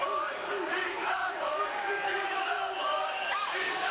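Basketball arena crowd yelling and chanting, many voices at once, keeping up a steady din during a free throw.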